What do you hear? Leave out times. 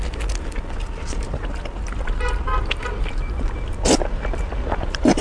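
Close-miked eating: crisp bites into a fried flatbread and chewing of noodles.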